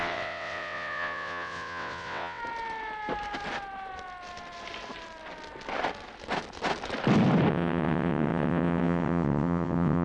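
A long held tone slides slowly down in pitch, followed by a few sharp knocks. About seven seconds in, the loud, steady rush of a waterfall's pouring water takes over.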